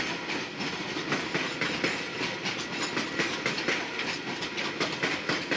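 Coal train's hopper wagons rolling past, their wheels clacking over the rail joints in a quick, uneven stream of knocks over a continuous rumble.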